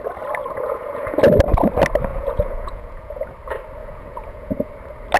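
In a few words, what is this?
water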